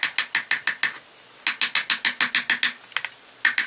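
Red plastic measuring spoon tapping rapidly against a small plastic container of glitter, knocking the glitter out of the spoon. The taps come as sharp clicks about seven a second, in two quick runs with a short pause between, and a couple more near the end.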